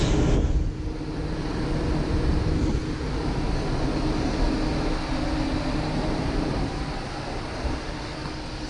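Steady low rumble and din of a large indoor exhibition hall, with a faint steady hum underneath.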